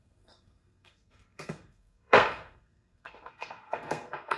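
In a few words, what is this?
salt grinder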